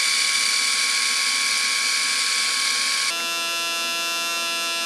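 A Philips SensoTouch rotary electric shaver running with a steady hissing whir. About three seconds in, it cuts to a Panasonic ES-RT37 foil shaver running with a steady buzz from its vibrating cutter mechanism.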